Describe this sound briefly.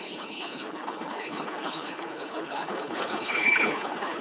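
Road and engine noise heard from inside a moving car driving through town traffic.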